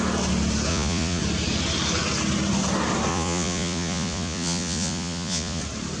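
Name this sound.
background rumble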